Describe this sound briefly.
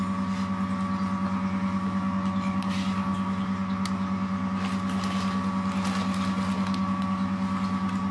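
Steady low electrical hum with a thin high whine above it, unchanging throughout, with a few soft taps now and then.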